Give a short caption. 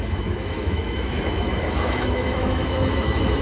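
Southern Class 377 Electrostar electric multiple unit pulling away and passing close by, with a steady rumble of wheels on rail.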